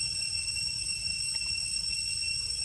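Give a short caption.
Forest insects, likely cicadas, holding one unbroken high-pitched whine without pulsing, over a steady low rumble.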